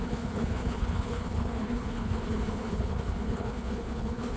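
Honeybee swarm buzzing in flight: a steady hum of many bees circling and settling on a caged queen, drawn by her scent.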